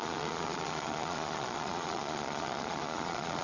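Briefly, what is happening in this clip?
Diesel tractor engines running steadily as the tractors haul a loaded trolley through deep mud.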